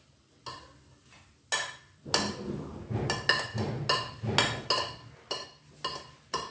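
Metal spoon scraping and tapping against a ceramic plate, pushing peas off into a glass bowl: about a dozen short clinks, sparse at first and coming every half second or so from about two seconds in.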